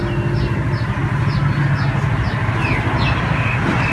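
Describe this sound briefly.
Birds chirping over a steady low mechanical drone.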